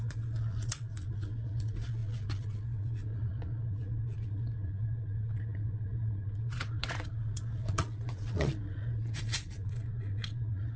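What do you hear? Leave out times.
Scattered small clicks and snaps of metal eyelet-setting pliers and a paper tag being handled while an eyelet is set.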